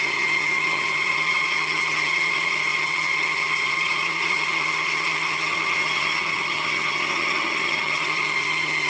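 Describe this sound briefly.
Small electric motor in a home-built device running at speed.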